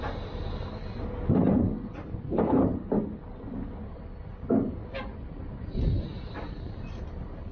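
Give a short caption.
Large forklift's engine running steadily while it handles heavy conveyor-belt rolls onto a steel flatbed deck.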